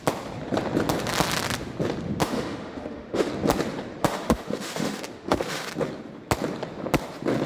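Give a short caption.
Aerial fireworks going off: a dense, unbroken run of sharp bangs and crackles, many bursts close together.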